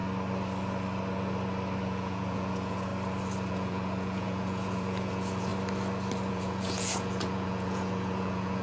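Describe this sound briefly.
A steady low machine hum with a few higher overtones, with brief rustles and taps of cardboard packaging being handled.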